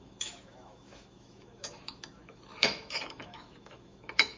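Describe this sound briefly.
Kitchen handling noises as butter is put into a nonstick frying pan with a wooden spatula: scattered clicks, taps and knocks of utensils and containers.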